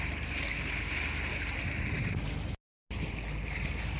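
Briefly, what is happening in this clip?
Steady wind and water noise on open sea over a low, steady hum.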